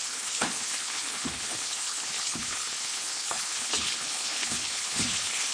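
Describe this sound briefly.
Beef burger patties sizzling steadily in a hot non-stick frying pan.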